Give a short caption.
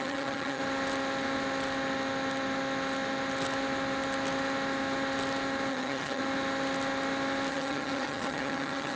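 The PopWing's electric motor and propeller heard through its onboard camera: a steady buzzing hum at one unchanging pitch, at a constant cruise throttle, over an even hiss of air rushing past.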